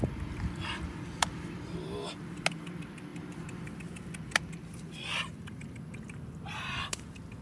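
Short splashes of fish thrashing in a shallow muddy puddle, with a few sharp clicks, over a steady low hum.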